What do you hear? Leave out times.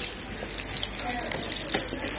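Thin jets of water from holes pierced in a plastic bottle's cap, pattering and trickling onto potting soil and succulent leaf cuttings. A few sharp clicks break in.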